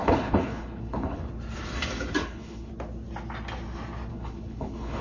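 A Roseville stoneware bowl set down on a wooden noodle board with a sharp knock. A few lighter knocks and soft scraping follow over the next couple of seconds as things on the board are shifted.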